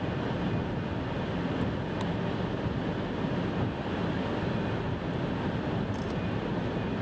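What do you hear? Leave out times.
Steady road and wind noise of a car driving at speed, with a constant low rumble.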